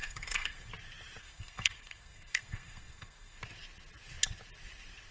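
Scattered light clicks and knocks as gear is handled: about five separate sharp ticks, the loudest near the end. Under them runs a low steady rumble.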